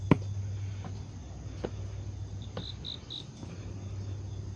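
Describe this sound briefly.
Footsteps climbing stone steps.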